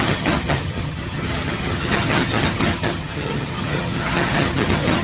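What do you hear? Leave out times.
Freight train of covered hopper cars rolling past close by.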